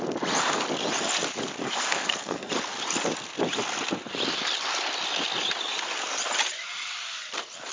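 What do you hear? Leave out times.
Traxxas Slash 4x4 VXL radio-controlled short-course truck running hard on a dirt and gravel track: its Velineon brushless motor and drivetrain whine while the tyres spray gravel.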